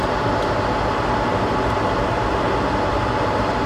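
Steady machine noise: an even hiss with a faint, constant hum tone, unchanging throughout.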